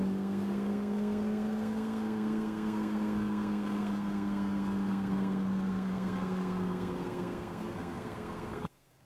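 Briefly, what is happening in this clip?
Suzuki SX4's four-cylinder engine heard from inside the cabin.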